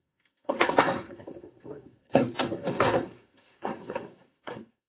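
Clamps and plywood being handled on a wooden workbench: spring clamps and bar clamps set and tightened around a glued plywood box, giving four bursts of clatter and knocks starting about a second in.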